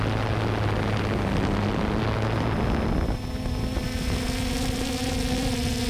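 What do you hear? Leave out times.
3DR Solo quadcopter's motors and propellers, picked up by the GoPro it carries: a steady whine with several pitches.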